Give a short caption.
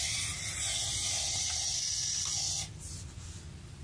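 Small Pololu drive gearmotor whirring faintly as it drives the 3D-printed rover bogie's cleated wheels over carpet, with light clicking.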